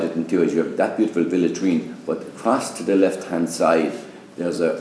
Stefan recalls his memories of the River Suir at Ardfinnan. Recorded as part of the Sounding Lines visual art project by Claire Halpin and Maree Hensey which intends to isolate and record unusual and everyday sounds of the River Suir in a visual way. Communities will experience a heightened awareness and reverence for the river as a unique historical, cultural and ecological natural resource. The artists will develop an interactive sound map of the River which will become a living document, bringing the visitor to unexpected yet familiar places.
Co. Tipperary, Ireland, 21 March 2014, 12:00